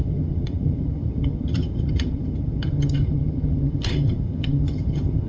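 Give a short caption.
Small, scattered clicks and light scrapes of thin metal stiffener strips being slid into a wiper refill blade's groove.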